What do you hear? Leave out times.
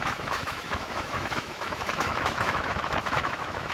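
Passenger train coaches running at speed, heard close up from a coach window: steel wheels rolling on the track with quick clicks over the rail joints under a steady rush of noise.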